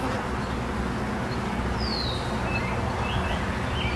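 Honeybees from an open hive buzzing in a steady, even drone. The colony is upset by the hive being opened and worked.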